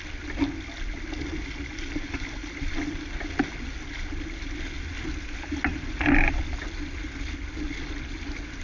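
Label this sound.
sailboat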